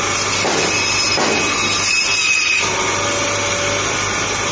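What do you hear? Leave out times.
Electric meat band saw running with a steady hum, with several short, louder cuts as bone-in meat is pushed through the blade.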